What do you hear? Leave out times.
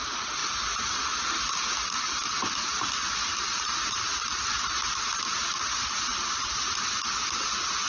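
Fizzing and hissing of a reaction mixture in a glass beaker, the aluminium-in-caustic-soda step of extracting mercury from cinnabar, with a glass stirring rod clicking against the glass now and then.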